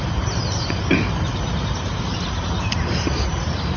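Rural outdoor ambience: a steady low background rush with faint bird chirps and insects calling. A brief low falling sound comes at the start and another about a second in.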